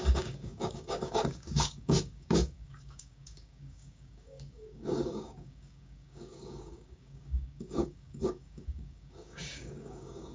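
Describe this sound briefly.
Pencil sketching on paper: short spells of scratching strokes.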